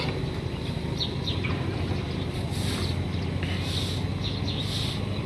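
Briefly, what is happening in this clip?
Outdoor ambience with birds chirping in the trees.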